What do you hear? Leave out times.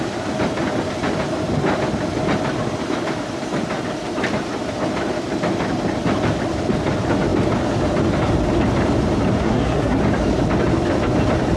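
Inside the cab of a 1925 Baldwin steam locomotive under way: a steady hiss of steam over the rattle and clank of the running gear and the clicking of wheels over rail joints.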